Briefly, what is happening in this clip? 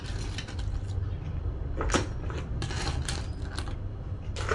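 Metal tongs moving cooked crabs about in a stainless steel pot: sharp, irregular clicks and knocks of shell and metal against the pot.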